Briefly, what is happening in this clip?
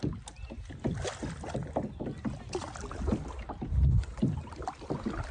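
Kayak being paddled on a lake: a double-bladed paddle dipping and splashing in uneven strokes, water sloshing against the hull.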